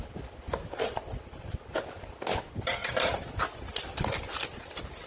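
Scissors cutting through packing tape and a cardboard box in irregular snips and scrapes, then the cardboard flaps being pulled open and plastic packing handled.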